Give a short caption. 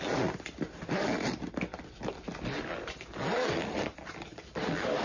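Zipper on a zippered cosmetic bag being pulled open in several uneven pulls.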